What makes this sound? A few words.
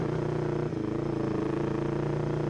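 motorcycle engine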